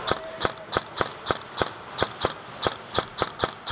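Airsoft rifle firing rapid semi-automatic shots, a run of sharp, evenly spaced snaps at about four a second.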